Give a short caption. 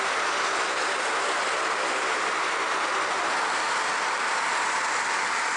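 Aircraft engines running steadily: a loud, even roar with several steady tones in it, holding level without coming nearer or going away.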